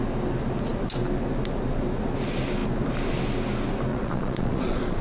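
Air conditioner whooshing steadily in a small room, with a single sharp click about a second in and a brief soft rush of air around the middle.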